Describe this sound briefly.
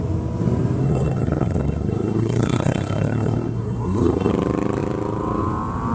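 A stream of sportbikes riding past one after another, their engines running and revving, the pitch rising and falling as each bike goes by.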